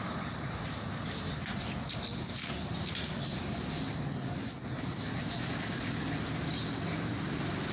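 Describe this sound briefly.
Outdoor ambience.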